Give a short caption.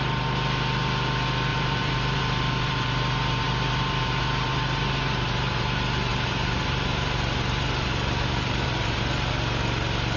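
Engine and front-mounted snowblower running steadily under load while throwing snow: a constant low drone with a steady whine on top.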